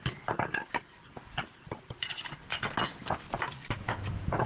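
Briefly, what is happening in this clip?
Claw hammer knocking and prying rusty nails out of old wooden cable-spool boards: quick runs of light metallic taps and clinks with pauses between, and a few harder knocks.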